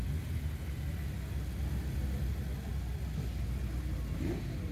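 Suzuki GS1000 race bike's air-cooled inline-four engine idling with a steady, lumpy low rumble while the bike waits on the drag start line.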